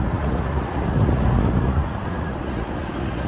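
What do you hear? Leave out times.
Outdoor street sound of wind buffeting the microphone over road traffic.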